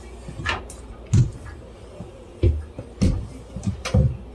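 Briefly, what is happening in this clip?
Handled rolling pin being rolled back and forth over cookie dough on a floured countertop, with irregular light knocks and clacks, about eight of them.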